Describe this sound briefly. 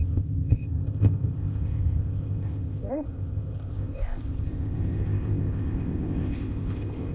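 Snowmobile engine running under way.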